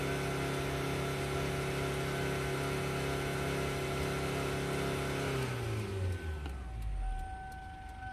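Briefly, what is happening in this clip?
Kia Sportage 2.0-litre turbo diesel engine revved in Park, heard from inside the cabin.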